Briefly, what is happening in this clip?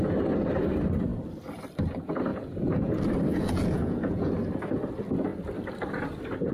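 Rumbling wind and water noise on the microphone of a camera riding on a plastic sit-in kayak drifting down a fast, muddy river.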